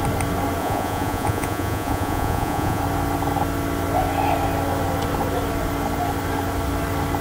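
Steady electrical hum made of several fixed tones, the background noise of the recording setup, with a couple of faint clicks about a half and one and a half seconds in.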